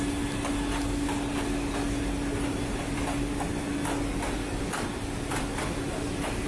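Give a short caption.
Steady machinery hum: a constant drone with one strong held tone over a low rumble, with scattered sharp clicks and knocks.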